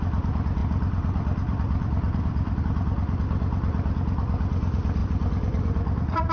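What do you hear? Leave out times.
2000 Kawasaki Vulcan 1500 Classic's V-twin engine idling with a steady low pulse.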